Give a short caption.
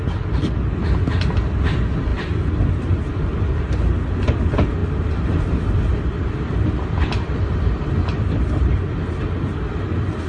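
Hurricane-force wind and driving rain: a steady, deep rumble of wind buffeting the phone's microphone, with scattered sharp ticks and knocks through it.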